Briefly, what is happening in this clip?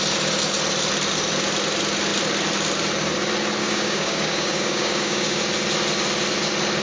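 Crane truck's engine running steadily under the lifting work.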